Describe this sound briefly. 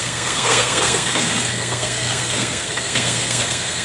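Goats feeding on freshly cut grass in a bamboo pen: scattered rustling and light knocks and clicks, over a steady low hum.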